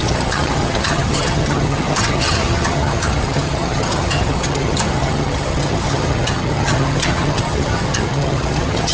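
Scattered sharp clicks and ticks at an irregular pace from grilling over a charcoal grill, the kind made by charcoal crackling and metal tongs tapping the grate, over a low steady hum.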